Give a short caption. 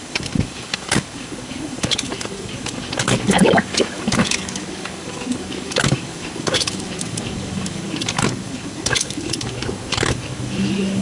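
Clamp curling iron clicking as its spring lever opens and snaps shut on the metal barrel: a series of sharp, irregularly spaced clicks while hair is wound onto it.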